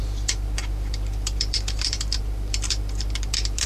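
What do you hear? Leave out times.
Plastic body shell of a Holy Stone HS155 mini drone being pried apart with a small flathead screwdriver.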